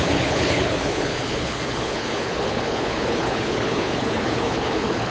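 Modified International pulling tractor's engine running on a hub dyno, loud and rough, held steady with no revving up or down.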